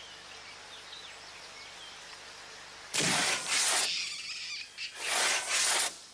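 Forest ambience with faint bird chirps, then a hand saw cutting through a log in two long strokes about two seconds apart, starting about two and a half seconds in.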